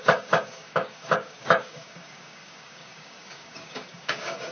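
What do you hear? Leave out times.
Kitchen knife slicing a cucumber on a thick wooden cutting board.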